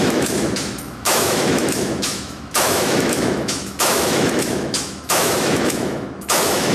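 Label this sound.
rifle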